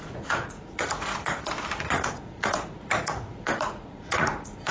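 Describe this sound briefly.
Table tennis backhand rally.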